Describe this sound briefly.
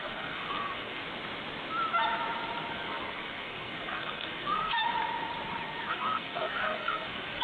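Whooper swans calling.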